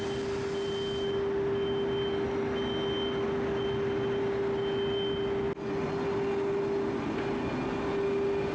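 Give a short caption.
Renfe Cercanías class 450 double-deck electric train moving through the station.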